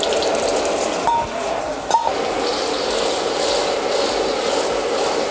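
Restaurant wok burner running at full heat with egg sizzling in hot oil in the wok, a steady rush. A metal wok ladle knocks against the wok twice, about one and two seconds in.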